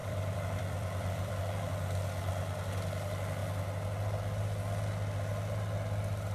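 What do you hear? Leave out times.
Hydratrek amphibious vehicle's engine running steadily while it cuts brush and tall grass.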